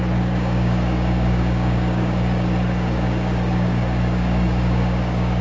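Steady low electrical hum with an even hiss over it, from running equipment; no snips or knocks stand out.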